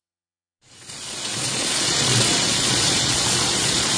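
Strips of liver and sliced onions frying in a stainless-steel pan, a steady sizzle that fades in about a second in after silence. The liver is browned and nearly done.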